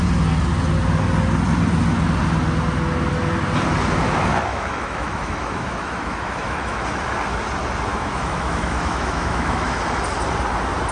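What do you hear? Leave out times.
Road traffic running.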